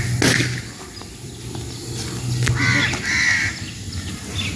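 A single sharp knock about half a second in, with a fainter click a couple of seconds later. Short bird calls sound in the background.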